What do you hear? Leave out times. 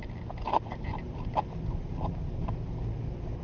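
Wheeled cart rolling across a concrete floor.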